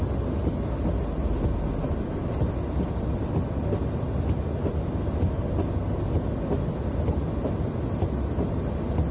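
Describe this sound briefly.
Toyota Tacoma pickup ploughing through deep powder snow, heard from inside the cab: a steady low rumble of the running truck with snow thrown up against its front and windshield.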